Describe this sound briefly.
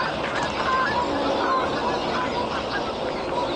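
Birds chirping and calling.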